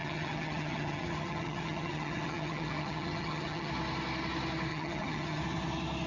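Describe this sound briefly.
Kubota DC-70 combine harvester's diesel engine running steadily while its unloading auger runs, emptying the grain tank into a truck.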